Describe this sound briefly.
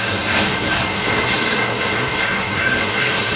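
Freight train of autorack cars rolling past close by: continuous rumble and clatter of steel wheels on rail, with a steady high squeal from the wheels held throughout and a few louder swells.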